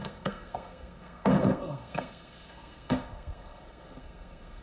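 Handling knocks and clicks from painting tools, several short sharp ones with the loudest about one and a half seconds in.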